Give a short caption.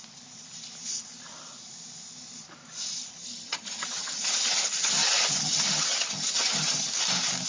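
Tyre plug kit reamer worked back and forth in a puncture in a van tyre's tread.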